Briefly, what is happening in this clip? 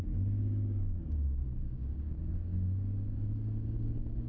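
Nissan Skyline R33's turbocharged RB25DET straight-six heard from inside the cabin through its aftermarket exhaust, revs climbing and dropping as the car accelerates and shifts through the gears.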